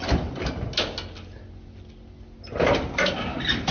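A series of sharp knocks and clanks over a low steady hum: a few in the first second or so, then a quicker cluster near the end.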